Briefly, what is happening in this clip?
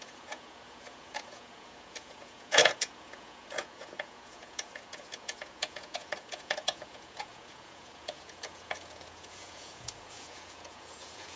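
Screwdriver driving screws into the metal base plate of a Western Electric rotary desk telephone: scattered small clicks and ticks of metal on metal.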